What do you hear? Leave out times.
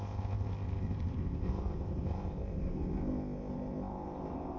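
Porsche sports car's engine heard from inside the cabin.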